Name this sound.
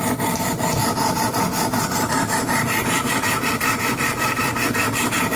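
knife sharpener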